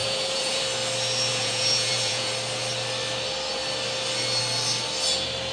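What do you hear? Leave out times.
Table saw running, its blade cutting rabbets along the edges of 3/4-inch plywood panels.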